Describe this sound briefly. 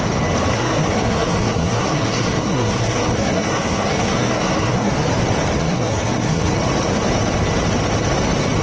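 V-22 Osprey tiltrotor's turboshaft engines running steadily on the ground: a constant roar with a high, steady turbine whine.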